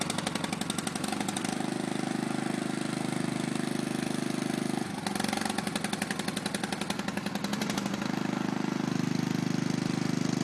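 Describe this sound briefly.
Small Honda petrol engine of a portable generator running steadily after a cold start.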